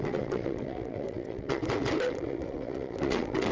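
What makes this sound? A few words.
paintball impacts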